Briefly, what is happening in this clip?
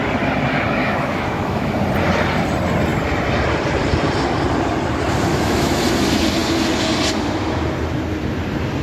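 Airbus A350-900 jet airliner on final approach.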